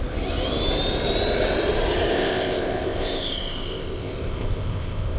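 Twin 64 mm electric ducted fans of an Arrows F-15 model jet whining and hissing in a flyby. The sound swells about half a second in, and the whine drops in pitch from about two and a half seconds in as the jet goes past, then fades.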